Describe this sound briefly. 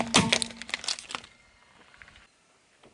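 A car tyre crushing a series of objects in several separate bouts.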